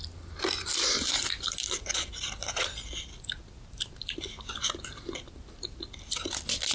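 A person chewing and crunching a small mouthful of dry basil seeds: faint, irregular little crackles, a little louder about half a second in and again near the end.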